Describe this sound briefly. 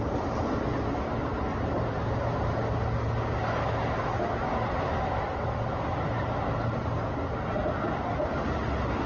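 Tobu 8000 series electric train running along the line, heard from inside the front car: a steady rumble of wheels on rail and running gear.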